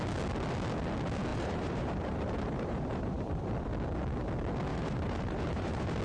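Steady low rumbling noise of wind buffeting an outdoor nest-cam microphone, with no bird calls standing out.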